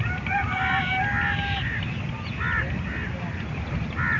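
Crows cawing faintly and repeatedly. Near the start a faint, distant horn sounds several notes at once for about a second and a half: the horn of the approaching HBU-20 diesel locomotive.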